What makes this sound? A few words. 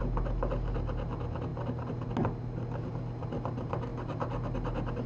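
repair tool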